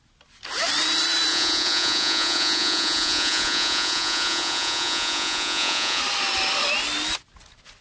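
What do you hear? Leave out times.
Electric drill running in two bursts.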